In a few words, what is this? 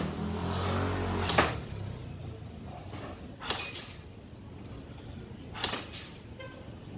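BB gun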